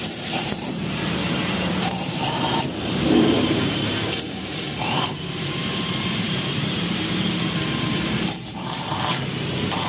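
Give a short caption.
Metalworking tools scraping and grinding on a motorcycle muffler pipe, going in short spells with brief breaks between them.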